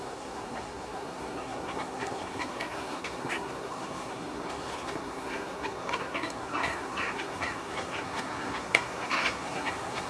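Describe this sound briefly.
Dawn chorus of several wild birds: many short calls and chirps over a steady faint background hiss.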